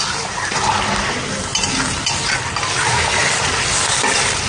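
Chicken pieces sizzling as they fry in hot oil in an iron karahi, turned with a metal spatula that scrapes and knocks against the pan a few times. The chicken is in its first browning, being fried until it changes colour.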